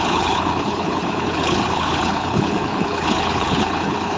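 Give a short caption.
Massey Ferguson 7250 DI tractor's three-cylinder diesel engine running under load as the tractor tries to pull out of deep mud.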